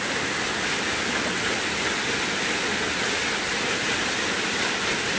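Small waterfall pouring into a rocky pool, a steady rush of falling water.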